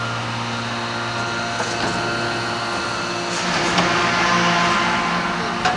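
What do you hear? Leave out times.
2500-tonne hydraulic open die forging press running: a steady hum with several held tones, broken by a few sharp metallic knocks.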